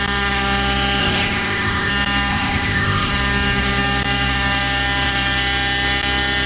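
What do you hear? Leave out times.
Century Predator Gasser RC helicopter's two-stroke gasoline engine and rotor head spooling up.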